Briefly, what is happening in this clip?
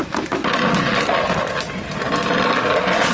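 Long metal paddle stirring boiling chicken khichuri in a large metal cooking pot: the thick rice and broth slosh and bubble, with frequent irregular clicks and scrapes against the pot.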